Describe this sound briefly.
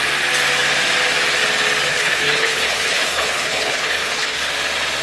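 Engine of a truck-mounted forklift running steadily as it moves pallets of sod, a constant hum and drone with no sudden sounds.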